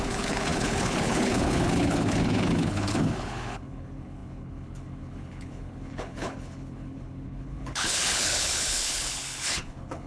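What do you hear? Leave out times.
Hydraulic car crusher working.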